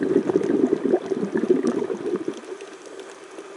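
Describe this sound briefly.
Scuba diver's exhaled bubbles from the regulator, heard through the underwater camera housing.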